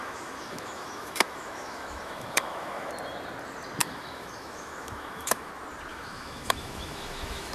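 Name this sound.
billhook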